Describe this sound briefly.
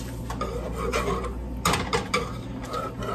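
Wire whisk stirring a warm milk, butter and sour cream mixture in a metal pot.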